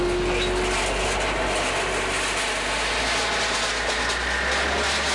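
Wheel loader's diesel engine running under load as its bucket pushes through a shack of corrugated metal sheets and block walls, with a dense crunch and clatter of debris and a steady whine that fades about halfway through.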